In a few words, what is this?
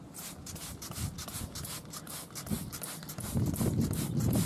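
spray bottle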